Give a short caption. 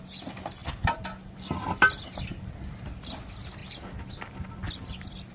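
Hollow concrete blocks knocking and scraping as they are set in place by hand.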